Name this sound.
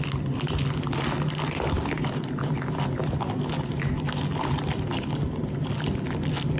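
monkey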